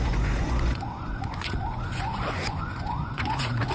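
Pages of a thick paperback atlas being flipped quickly one after another: a run of quick paper swishes, about three a second, from about a second in, with a few sharp snaps of paper.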